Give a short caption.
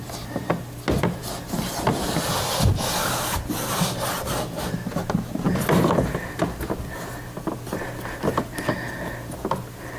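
Hands peeling the backing off an adhesive-backed deck pad and pressing and rubbing it down onto a plastic kayak deck.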